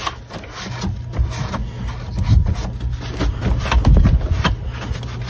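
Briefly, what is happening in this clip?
Damp cloth rag rubbing and wiping over the metal parts and wiring of an air-conditioning air handler, with scraping and a few dull knocks.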